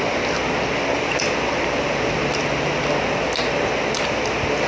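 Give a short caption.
Eating sounds: a few short, sharp clicks and smacks from chewing and utensils, spread out over a steady low hiss.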